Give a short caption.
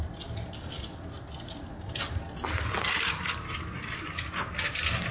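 Inside a Puyuma Express tilting-train carriage standing at the platform: a low steady hum under scattered clicks, knocks and rustling.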